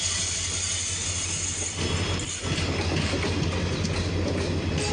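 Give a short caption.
A WDP4D diesel-electric locomotive.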